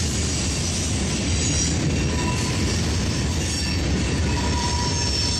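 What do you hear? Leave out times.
Freight train cars (covered hoppers and tank cars) rolling past close by: a steady loud rumble of steel wheels on rail.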